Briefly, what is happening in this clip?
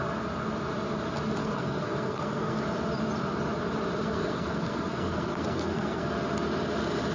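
Diesel goods trucks running on the road below.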